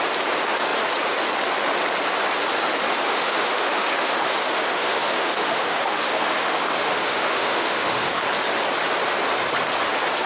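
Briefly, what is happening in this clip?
Steady rain ambience from a recorded rain-sounds track: an even hiss of falling rain with scattered drop ticks.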